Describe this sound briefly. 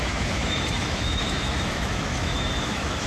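Steady rumble and hiss of city traffic.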